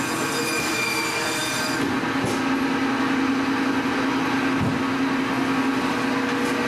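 Meat band saw running with a steady hum while a slab of bone-in beef is pushed through its blade.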